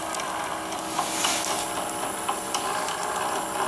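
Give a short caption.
Small model horizontal steam engine running on the bench: a steady hiss with light mechanical ticking from its valve gear and the odd sharper click.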